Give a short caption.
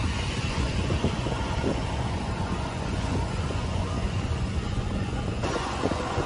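Toyota Avanza car driving up a road, heard from inside the cabin.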